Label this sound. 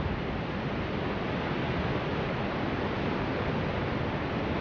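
waterfall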